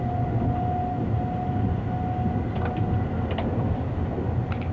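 Sunrise Seto/Izumo sleeper train, a 285 series electric multiple unit, running, heard from inside the carriage. There is a steady low rumble, a faint steady hum that fades about halfway through, and a few short clicks in the second half.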